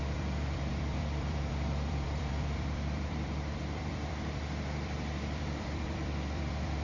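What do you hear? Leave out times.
Large log band-saw mill running steadily: a low machine hum under a broad hiss.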